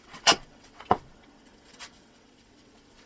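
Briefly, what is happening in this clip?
Hand wrench clicking and clinking against the cast-iron parts of a Bridgeport milling machine as bolts are worked loose.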